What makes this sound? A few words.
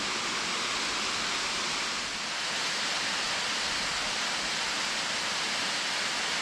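waterfall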